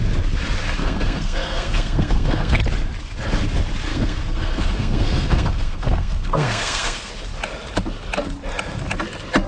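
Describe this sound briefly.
Strong wind buffeting the microphone as a steady low rumble, with scattered knocks.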